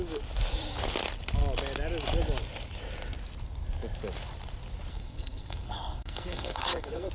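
Dry reeds rustling and crackling close to the microphone, with a sharp crackle about a second in and another near the end, over a low wind rumble and soft murmured voices.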